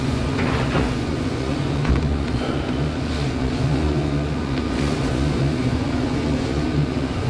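Steady low droning hum with a few faint ticks.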